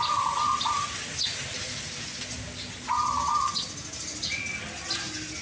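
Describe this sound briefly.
Zebra doves (perkutut) cooing in repeated short rolling 'kuk' phrases at a mid pitch.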